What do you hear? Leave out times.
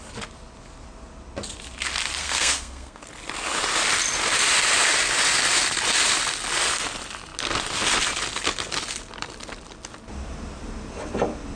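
Digestive biscuits crushed inside a plastic bag with a rolling pin.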